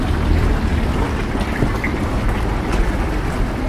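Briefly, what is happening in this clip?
Steady rain with water trickling and splashing, many small drops ticking throughout.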